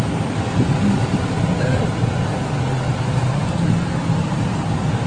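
Car running, heard from inside the cabin: a steady low rumble.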